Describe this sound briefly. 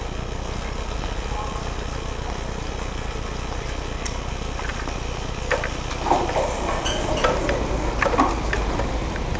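Electric scooter rolling with a low steady hum.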